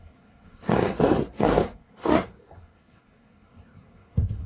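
Tailor's chalk rubbed across denim in three quick scraping strokes, then one more near the end, marking the trouser pattern lines.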